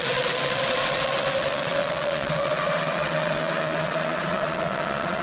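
Rubber-tyred Sapporo subway train pulling out of the station. Its motors whine, rising steadily in pitch as it speeds up, over a broad running rumble that slowly fades as it moves away.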